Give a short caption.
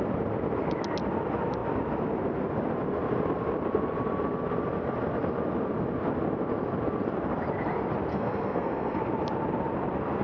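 A go-kart driven hard on a lap, heard from the driver's seat: a continuous rough motor note whose pitch rises and falls with throttle through the corners, with a few faint clicks.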